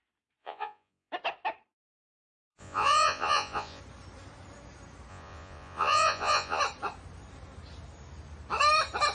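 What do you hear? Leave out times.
Domestic hen calling.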